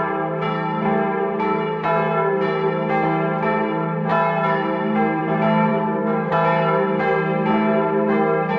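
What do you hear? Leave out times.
The church's peal of three bells, cast in 1951 by the Otto foundry and swung electrically, ringing together and recorded up close inside the bell tower. The strokes overlap in a steady stream over a long low hum.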